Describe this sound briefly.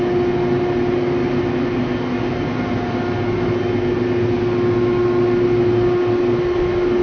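Hot melt adhesive coating and laminating machine for label stock running: a steady mechanical hum with one strong, steady mid-pitched tone and fainter higher tones over it.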